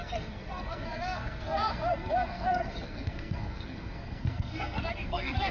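Football players shouting and calling to each other during play, with several dull thuds of the ball being kicked, the loudest about four and a half seconds in and near the end.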